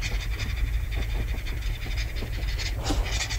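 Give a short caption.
Soft brush strokes of a watercolor paintbrush on paper.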